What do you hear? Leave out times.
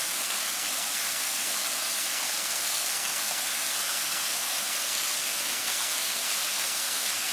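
Waterfall cascading over rock steps: a steady, unbroken hiss of rushing water.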